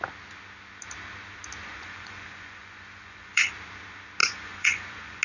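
Four sharp, unevenly spaced clacks, the recorded 'click clack' sound played back from Blender's timeline. They start about three and a half seconds in, after a faint click at the start.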